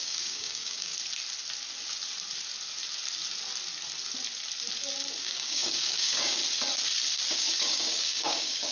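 Sliced onions sizzling in hot oil in a metal pot, stirred with a spoon that clicks and scrapes against the metal. The sizzle grows louder and the stirring clicks come more often from about five and a half seconds in.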